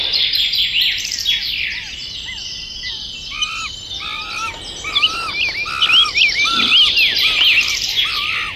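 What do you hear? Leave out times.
Many birds chirping and singing together, a dense chorus of short, high, quick chirps.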